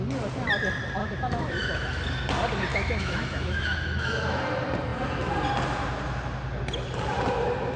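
Badminton rally: several sharp racket hits on a shuttlecock, echoing in a large hall, with voices.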